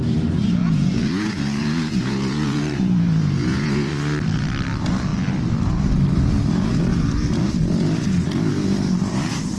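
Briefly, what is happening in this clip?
Several motocross bikes racing, engines revving up and down through the gears as they pass, their pitch rising and falling repeatedly.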